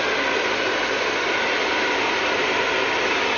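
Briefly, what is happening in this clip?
Bronson Professional 2000-watt hand-held hair dryer running, blowing a steady rush of air with a faint motor whine in it.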